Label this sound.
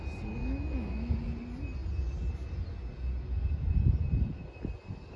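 wind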